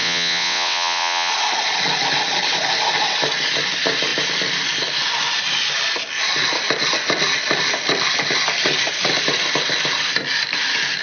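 Several small wind-up toys running on a tabletop: clockwork gears whirring with a dense, steady clatter of clicks and ticks.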